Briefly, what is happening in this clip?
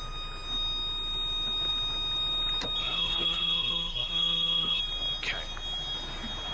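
Diesel engine of a DAF recovery truck idling steadily, with long high steady tones over it and a few sharp clicks or knocks.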